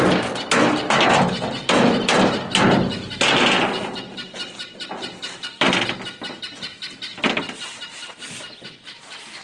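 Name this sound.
sheet metal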